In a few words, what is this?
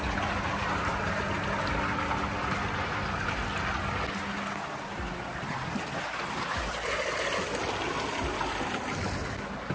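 whirlpool tub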